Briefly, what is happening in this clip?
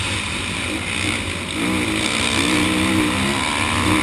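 Dirt bike engine running hard over sand, its pitch rising and falling again and again as the throttle is opened and closed, over a steady rushing noise.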